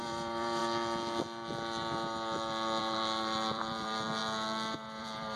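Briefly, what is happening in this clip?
NGH 35cc two-stroke gas engine of a quarter-scale Piper Cub model airplane droning overhead, its pitch drifting slowly lower.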